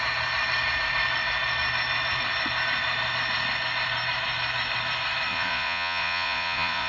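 Model train locomotive running on the layout track: a steady electric hiss with a low motor hum that fades out about five and a half seconds in.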